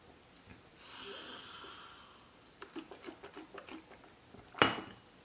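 A person with a mouthful of dry workout powder: a long breath through the nose, then small wet mouth clicks as the powder is worked and chewed, and a sudden short loud burst about four and a half seconds in.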